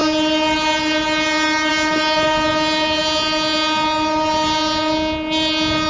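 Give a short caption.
Rumble and rush of a moving train.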